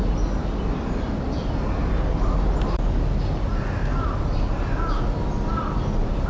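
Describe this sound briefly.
A bird calling over steady outdoor background noise.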